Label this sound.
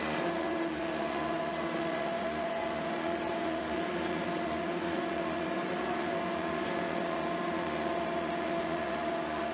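diesel engine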